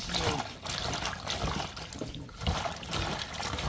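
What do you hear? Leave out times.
Hands swishing and squeezing sorrel calyces in a bowl of water to wash them.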